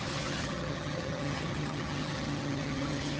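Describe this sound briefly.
Steady drone of running vehicle engines.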